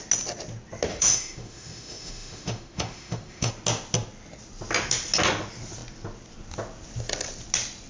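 A table knife chopping lettuce on a plastic cutting board and scraping against a plate: irregular sharp taps and clicks, with a few short scrapes.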